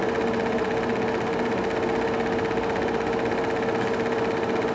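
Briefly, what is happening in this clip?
Film projector running: a steady motor hum with the even whirr and clatter of the film mechanism.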